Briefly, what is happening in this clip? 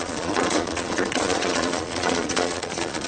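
Torrential wind-driven rain lashing against glass in a severe thunderstorm, a loud dense patter that swells and eases.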